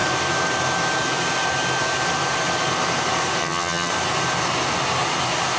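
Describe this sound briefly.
Handheld hair dryer running steadily: a continuous rush of blown air with a thin, steady whine.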